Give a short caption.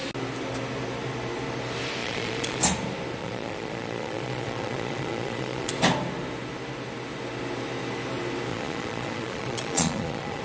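Steady hum of a powered-up CNC turning center.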